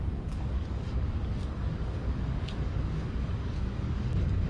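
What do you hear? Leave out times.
Wind rumbling on a GoPro's microphone.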